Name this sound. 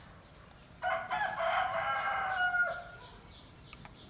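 rooster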